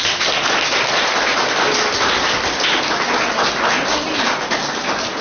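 Audience applauding, many hands clapping at once; it starts abruptly and keeps a steady level.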